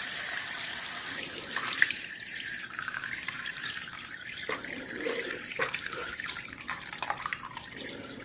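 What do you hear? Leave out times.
Water poured from a plastic bowl into a shallow aluminum tray of dry glass noodles.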